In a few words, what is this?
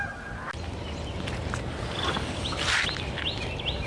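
goose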